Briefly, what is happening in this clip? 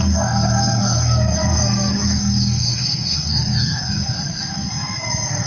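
Roosters crowing faintly, again and again, over a steady pulsing trill of insects.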